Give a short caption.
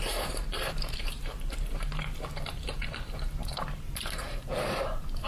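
Close-miked eating sounds: a person slurping and chewing thick noodles in sauce, with wet mouth and bite noises coming in irregular clusters.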